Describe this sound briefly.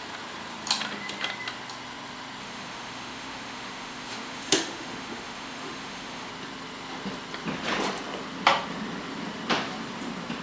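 Metal clinks and knocks as the cylinder of a Yamaha TDR250's two-stroke 1KT twin is worked up and off its piston.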